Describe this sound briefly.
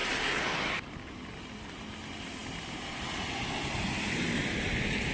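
Rain hissing steadily while cars drive past on flooded asphalt, their tyres swishing through standing water, with low engine rumble beneath.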